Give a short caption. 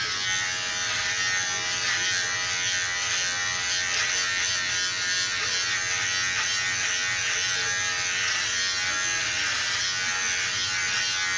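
Braun All-in-One Trimmer 3 (MGK3220) cordless hair trimmer running with a steady buzz as it is worked over a closely clipped scalp, its pitch shifting slightly as it cuts.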